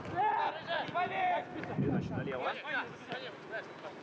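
Footballers shouting and calling to each other across the pitch during play, with a short low thump about two seconds in.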